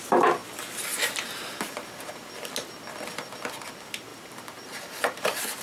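A small cardboard box being opened and unpacked by hand: a sharp rustle-knock under half a second in, then light scraping, rustling and clicking of the cardboard and its insert as the contents are slid out.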